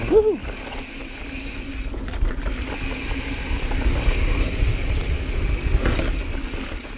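2018 Santa Cruz Bronson mountain bike riding a dirt singletrack: knobby tyres rolling and rattling over the ground with a steady high hum, and wind rumbling on the microphone. A brief rising-and-falling squeal about half a second in.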